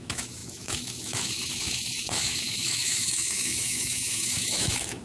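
Two-armed fidget spinner flicked with a few sharp clicks, then spinning on its bearing with a faint, steady high whir that stops about five seconds in.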